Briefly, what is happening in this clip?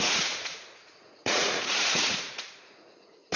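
A Hot Fireworks 'Show Starter' fireworks cake firing.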